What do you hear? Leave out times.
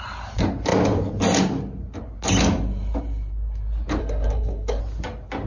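Inside handle and exposed latch mechanism of a Mercedes T1N Sprinter sliding door, worked by hand. It gives about ten sharp plastic-and-metal clacks in clusters of two or three as the handle is pulled and released. This is a latch with an inside-release problem.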